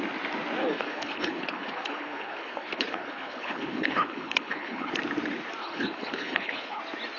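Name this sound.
voices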